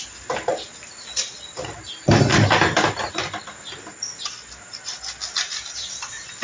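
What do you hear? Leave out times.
Hands and a small knife working tarap fruit over a stainless steel bowl, making scattered small clicks and knocks.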